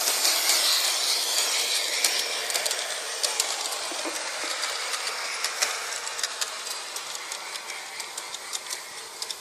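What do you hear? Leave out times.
Bachmann Big Hauler 4-6-0 large-scale model steam locomotive and coach running on garden track.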